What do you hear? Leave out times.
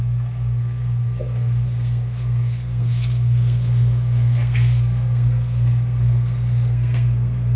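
A steady low electric hum, with a few faint light clicks over it.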